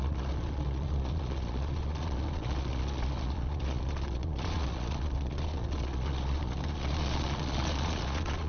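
Car engine idling with a steady low hum, heard from inside the cabin, under the hiss of heavy rain on the windscreen and body. The rain hiss swells about seven seconds in.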